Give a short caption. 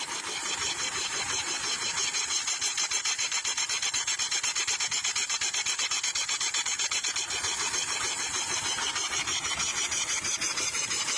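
Gasoline engine converted to run on steam, running fast with a rapid, rasping chuff of exhaust steam and a steady hiss.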